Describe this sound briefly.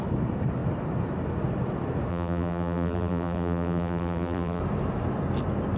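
Steady low rumble of distant road traffic on elevated freeways.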